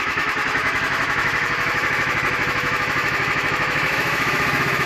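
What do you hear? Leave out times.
Motor Sich walk-behind tractor engine running and driving a potato digger's shaking sieve.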